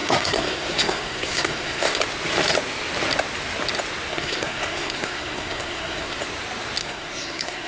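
Footsteps on a dirt forest path, each step a short crunching tick, about two a second. They grow steadily fainter as the walker moves away.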